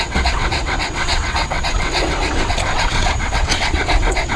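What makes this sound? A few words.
dog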